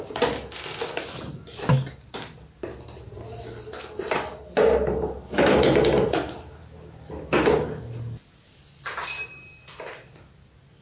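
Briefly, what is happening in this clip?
Metal parts of a motorcycle's steering head knocking and clinking as they are fitted together by hand.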